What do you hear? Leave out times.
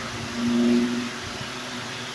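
Steady low hiss of room noise.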